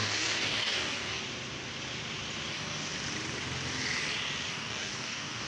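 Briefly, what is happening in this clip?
Road traffic passing close by: motorcycles and cars going past.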